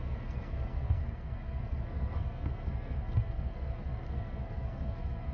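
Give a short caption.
Diesel engine of a LORAM maintenance-of-way power unit running with a steady low throb.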